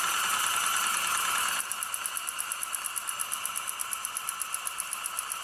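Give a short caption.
Small oscillating-cylinder model steam engine running on steam from its new gas-fired boiler.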